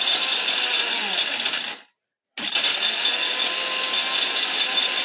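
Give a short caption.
Novena 1200-watt mixer grinder motor running at speed, with a steady high whine, grinding dried turmeric to powder in its small steel dry-grinding jar.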